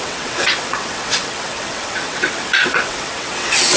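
A few light clicks and taps from a small pine board and its screws being handled on a wooden tabletop, the sharpest about two and a half seconds in, then a brief scraping rustle near the end as the board is pressed and shifted.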